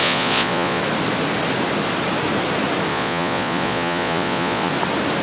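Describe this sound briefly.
Plastic bag rustling and a small metal tin being handled.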